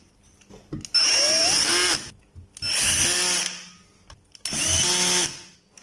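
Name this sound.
power screwdriver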